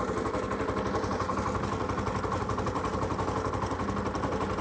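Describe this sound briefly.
Predator 212cc single-cylinder OHV engine driving a walk-behind leaf blower's fan.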